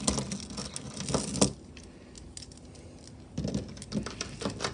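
A thin plastic jewellery bag crinkling and rustling as a metal necklace is pulled out of it, with a few light clicks. After a short quiet spell, soft bumps as the necklace is handled and laid down on the table.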